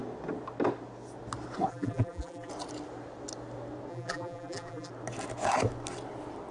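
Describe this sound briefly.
Cardboard trading-card boxes being handled and opened by hand.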